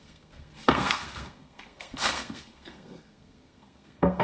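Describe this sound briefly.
Kitchen prep sounds: a series of knocks and clatters of dishes and utensils on a counter.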